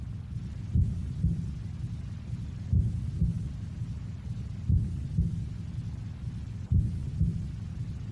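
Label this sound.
bass pulse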